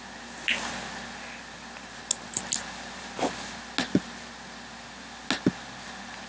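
About nine sharp computer clicks, irregularly spaced with quiet gaps between them, a few coming in quick pairs like a button press and release.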